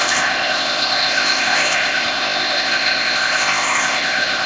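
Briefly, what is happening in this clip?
Metal lathe running steadily under power, a constant whine made of several held pitches over a mechanical hum.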